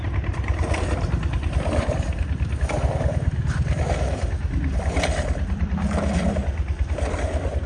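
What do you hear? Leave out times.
A small engine runs steadily throughout, low and continuous.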